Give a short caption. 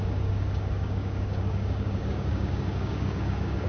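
1981 GMC Sierra 3500 fire truck's engine running steadily.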